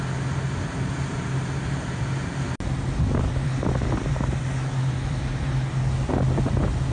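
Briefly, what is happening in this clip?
A motorboat's engine drones steadily underway, with wind buffeting the microphone and water rushing past the hull.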